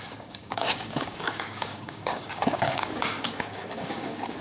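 Hands opening the flaps of a paperboard product box: a string of light paper scrapes, rustles and taps, the sharpest a little before the middle.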